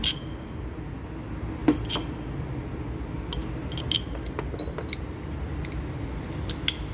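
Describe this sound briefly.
Scattered metallic clinks and clicks of hand tools and engine parts being handled in a car's engine bay during spark-plug removal, over a steady low hum.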